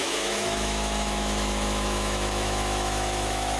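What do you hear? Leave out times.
Corded jigsaw cutting through a blue plastic 55-gallon barrel, the motor running at a steady pitch with the blade chattering through the plastic.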